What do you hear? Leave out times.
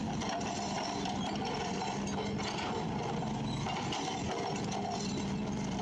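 Hitachi Zaxis 210F excavator's diesel engine running steadily under load while its hydraulic breaker hammers a concrete road slab, with clinks of breaking concrete.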